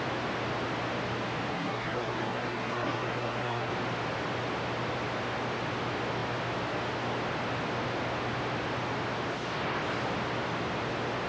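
CB radio receiver hissing with steady static from its speaker: an open channel with no station getting through, only band noise between transmissions. A low steady hum runs underneath.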